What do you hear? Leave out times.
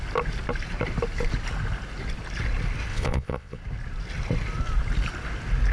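Paddling a plastic sit-on-top kayak on calm sea: paddle blades dipping and splashing, with irregular clicks and knocks of the paddle against the hull.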